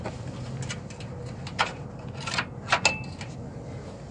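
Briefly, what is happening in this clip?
A small red-handled hand ratchet working a nut on a Chevy Tahoe's upper control arm.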